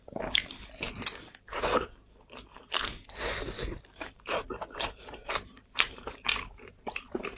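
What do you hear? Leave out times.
Close-miked eating: a person biting and chewing a chunk of braised meat in chili sauce. Irregular wet clicks run throughout.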